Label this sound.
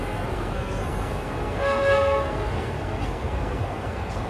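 train horn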